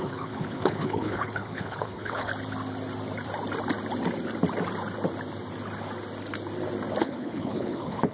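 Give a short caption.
Kayak paddling on calm water: paddle blades dipping and dripping, with scattered sharp knocks.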